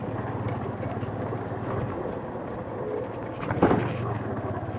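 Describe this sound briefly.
Motorcycle engine running at low speed on a rough, muddy track, its low note dropping away and coming back with the throttle.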